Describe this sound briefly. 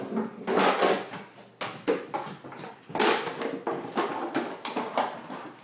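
Plastic soda bottle with ice cubes inside, rattling, crackling and clattering across a hardwood floor as a puppy chews and shoves it, in a dense run of clicks and knocks with two short pauses.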